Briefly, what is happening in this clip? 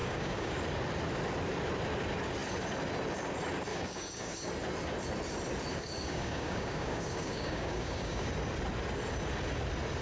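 Freight train cars rolling past close by on a curve: a steady, loud rumble and clatter of steel wheels on rail, with high wheel squeal coming and going.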